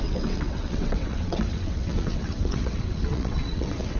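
Footsteps on a hard, polished corridor floor, about two steps a second, over a steady low rumble from the handheld phone's movement.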